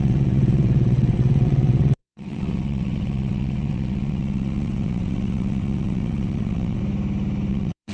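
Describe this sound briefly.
A machine motor running with a steady, even drone while hydraulic jacks lift a heavy load.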